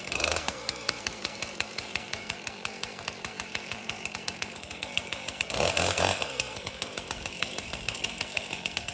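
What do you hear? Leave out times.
Husqvarna two-stroke chainsaw being pull-started: a few faint clicks.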